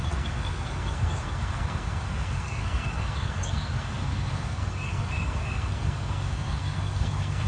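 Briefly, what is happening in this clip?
Songbirds calling over the steady rush of flowing creek water.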